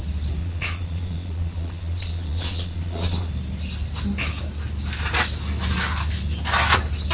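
Insects chirping steadily in a continuous high drone, with scattered soft rustles and crackles throughout.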